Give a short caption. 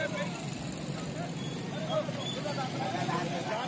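Several men talking at once outdoors, overlapping indistinct voices, over steady road-traffic noise.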